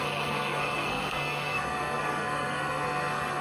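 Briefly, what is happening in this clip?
A heat gun's blower runs steadily with a hum.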